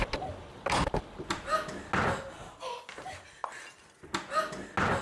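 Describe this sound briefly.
Several heavy thumps on a door.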